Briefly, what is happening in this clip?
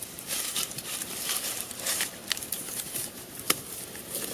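Dry vine rope and a thin bamboo strip rustling and ticking as they are handled, twisted and knotted, with light crackles of dry leaf litter underfoot.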